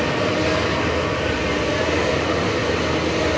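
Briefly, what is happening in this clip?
Steady mechanical drone: a low hum under an even rushing noise, unchanging throughout.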